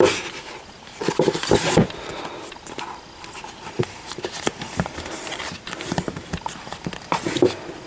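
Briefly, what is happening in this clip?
Fingers tapping and brushing along the spines of books on a shelf: irregular clicks and soft rustles that come in clusters with short quiet gaps.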